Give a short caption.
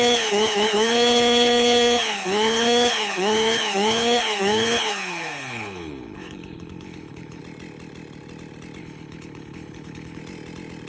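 Husqvarna 254 XP two-stroke chainsaw pull-started and running. It is revved over and over with the throttle.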